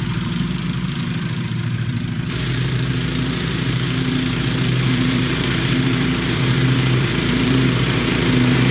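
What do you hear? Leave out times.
A 1996 Giant Mow lawn mower's engine running steadily while it mows, on freshly fitted Kevlar deck belts. It fades and dulls as the mower moves away across the lawn.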